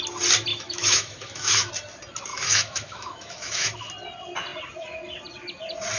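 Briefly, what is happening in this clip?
Birds chirping and calling.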